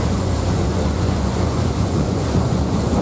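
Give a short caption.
JR Miyajima ferry's engine giving a steady low hum under the rush of water past the hull and wind buffeting the microphone on deck.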